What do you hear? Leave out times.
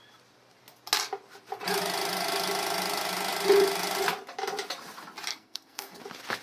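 Industrial single-needle sewing machine stitching denim in three short runs.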